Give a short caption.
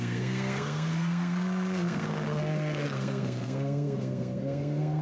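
Rally car engines at full throttle on a gravel stage, the note climbing and dropping in steps with gear changes, first from a Ford Fiesta rally car; after a short dip a Mitsubishi Lancer Evolution rally car comes in with its engine revving up.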